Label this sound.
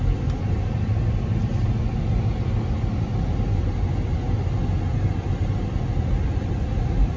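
car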